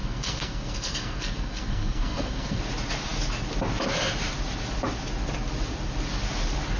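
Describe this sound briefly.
A few light clicks and knocks of handling.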